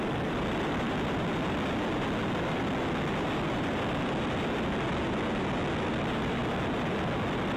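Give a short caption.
Onboard sound of a radio-controlled Zivko Edge 540 model aerobatic plane in flight: a steady rushing hiss of motor, propeller and airflow over the plane.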